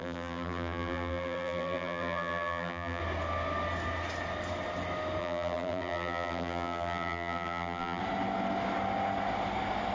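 E231 series 1000-subseries electric train with renewed traction equipment, heard on board while running: the traction motor whine rises steadily in pitch as the train accelerates, over the rumble of wheels on rail.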